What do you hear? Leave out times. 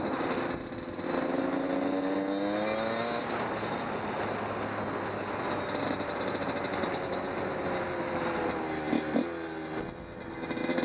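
1997 Yamaha YZ125 single-cylinder 125cc two-stroke engine, with a freshly rebuilt top end, being ridden on light throttle while still being broken in. Its pitch rises and falls through the gears.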